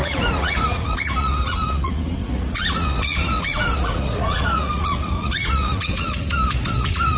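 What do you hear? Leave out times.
A dog biting down on the squeaker of a large Lamb Chop plush toy, giving many quick squeaks in a row.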